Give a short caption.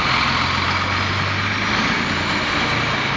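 A heavy vehicle's engine runs steadily at idle as a low hum, over a constant background hiss of street noise.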